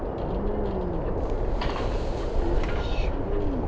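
A dove cooing twice, each coo a short low note that rises and falls, over a steady low rumble, with a few sharp knocks near the middle.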